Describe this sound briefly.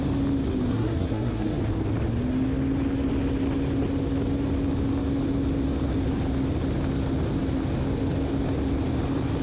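Jet ski engine running steadily at full throttle, near top speed of about 125 km/h, with a high, even engine note.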